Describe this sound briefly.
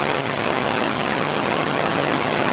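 Heavy rain pouring onto a flooded street, a steady loud hiss.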